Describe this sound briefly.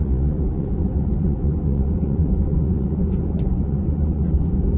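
Steady low rumble inside the cabin of an Airbus A320 moving on the ground, with its engines running at low power and the cabin air supply running. The sound holds even throughout, with a few faint ticks.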